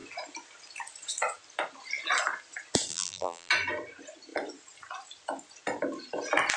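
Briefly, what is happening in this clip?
Pork belly frying in hot oil in a pan, sizzling with irregular crackles and sharp pops of spattering fat as the fat renders out and the meat browns.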